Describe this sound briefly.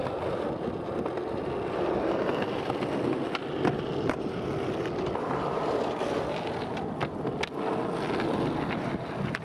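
Skateboard wheels rolling over rough, worn concrete.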